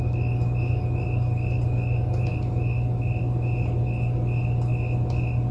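Steady low hum of running aquarium equipment, with the air stone bubbling. Over it, a high, thin chirp repeats evenly about four times a second.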